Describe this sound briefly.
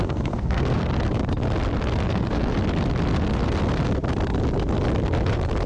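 Wind rushing over the microphone on a moving Royal Enfield Himalayan motorcycle, with the engine's drone underneath.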